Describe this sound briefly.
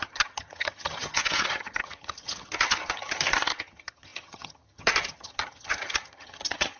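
Homemade green slime mixed with flat glass gems being squeezed and kneaded by hand: wet squelching and crackling in irregular bursts, with sharp clicks among them and short pauses between squeezes.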